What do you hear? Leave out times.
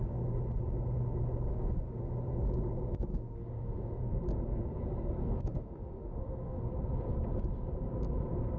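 Wind rushing over an action camera's microphone together with road noise from a bicycle riding at speed.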